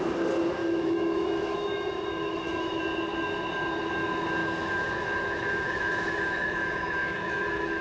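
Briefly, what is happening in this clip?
Freight train tank cars rolling past with their wheels squealing in steady high tones over the rumble of the train.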